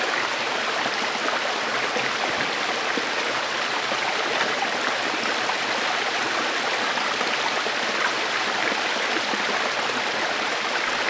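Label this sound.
water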